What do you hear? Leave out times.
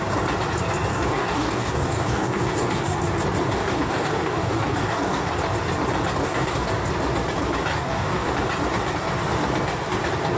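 Railway crossing warning bell ringing steadily while an electric commuter train passes, wheels clattering over the rail joints.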